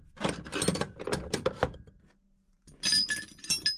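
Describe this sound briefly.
Irregular metallic clanking, knocking and jangling of tools and parts during work on a truck, coming in bursts with short pauses.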